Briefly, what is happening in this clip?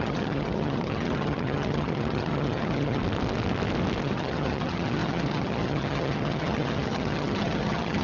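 DJI Phantom 2 quadcopter's motors and propellers humming steadily, heard from the camera mounted on the drone in flight, with wind buffeting the microphone; the hum wavers slightly in pitch as the drone holds against the wind.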